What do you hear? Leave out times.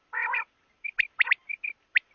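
Common quail (batair) calling.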